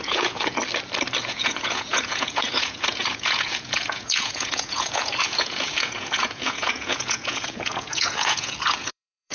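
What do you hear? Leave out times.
Close-miked biting and chewing of an andouille sausage coated in seafood boil sauce: continuous wet, sticky mouth clicks and smacks.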